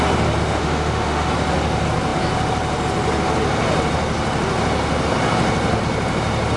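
Passenger ferry's engine running steadily under way, a low even drone.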